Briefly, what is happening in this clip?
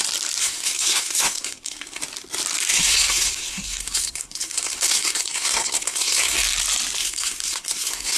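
Foil wrappers of hockey card fat packs being torn open and crumpled by hand: a continuous crinkling full of sharp crackles, swelling in uneven louder spells.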